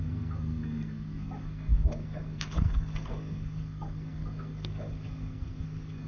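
Low steady hum from the fishing boat, one of its tones sliding down a little in the first second. About two to three seconds in, a couple of low thuds and a sharp click sound on the boat as the just-caught crappie is dealt with.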